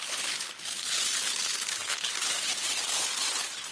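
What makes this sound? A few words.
plastic film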